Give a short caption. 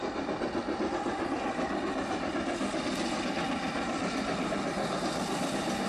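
GWR Manor-class 4-6-0 steam locomotive 7828 Odney Manor working a passenger train.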